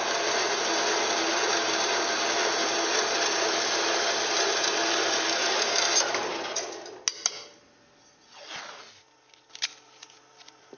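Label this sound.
band saw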